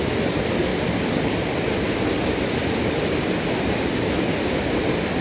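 Steady rushing of a small river's water flowing over rocks.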